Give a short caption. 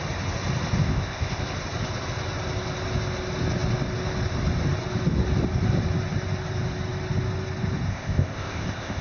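A 1970 Dodge medium-duty truck engine idling steadily.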